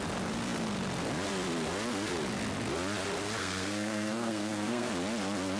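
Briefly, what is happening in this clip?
Motocross bike engine revving hard at race pace, its pitch climbing and dropping again and again as the rider shifts and rolls off for corners, heard from on the bike with a constant rush of wind and engine noise.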